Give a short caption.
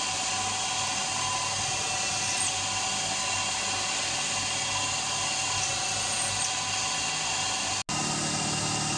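CNC milling machine, a converted TM20LV (G0704-type) mill, cutting a pocket in billet aluminium with a 6 mm two-flute end mill: a steady spindle whine mixed with cutting noise.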